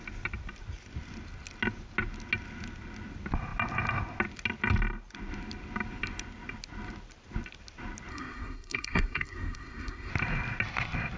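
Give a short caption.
Skis sliding and scraping over snow, with many small knocks and clicks. The scraping gets louder in stretches.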